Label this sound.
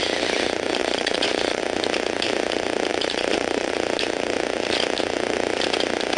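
Lego robot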